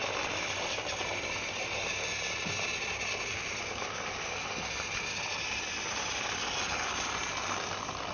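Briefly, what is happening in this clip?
Battery-powered Trackmaster toy train motors running on plastic track: a steady, high whirring hiss.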